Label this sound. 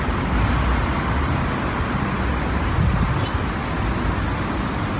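traffic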